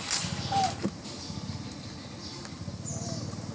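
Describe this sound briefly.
Birds giving short falling chirps several times over a steady low background hum.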